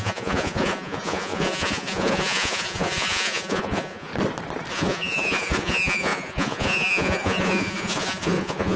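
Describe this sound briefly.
Aerial fireworks going off in rapid succession.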